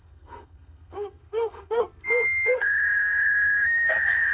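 A voice making five short croaking grunts, about two and a half a second, overlapped and followed by a loud, steady, high-pitched beep. The beep steps down in pitch once and holds for over two seconds.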